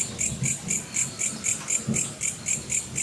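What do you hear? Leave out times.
Insects chirping in a steady, even rhythm of high-pitched pulses, with irregular soft knocks and rustles from pots and soil being handled close by.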